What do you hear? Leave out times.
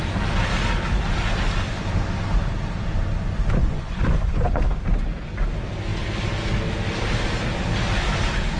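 A car driving on wet streets, heard from inside the cabin: a steady low rumble of engine and road noise under the hiss of tyres on wet pavement.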